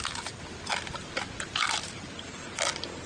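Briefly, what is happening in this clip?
Cooked quail being torn apart by hand and eaten: an irregular scatter of sharp crackles and crunches from the crisp skin and small bones.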